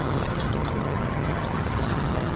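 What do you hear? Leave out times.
Ocean surf washing in steady noise that swells in slow surges, with wind on the microphone.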